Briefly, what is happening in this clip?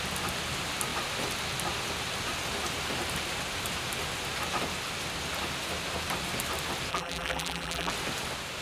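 Steady rainfall hissing.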